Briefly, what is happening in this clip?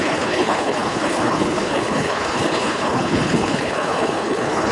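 Ford F-550 bucket truck running with its PTO engaged, driving the hydraulics as the ETI aerial boom is lowered toward its stowed position: a steady mechanical drone, with brief high squeals a few times.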